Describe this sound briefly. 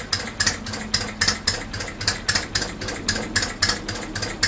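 Two-cylinder four-stroke hot bulb model engine running.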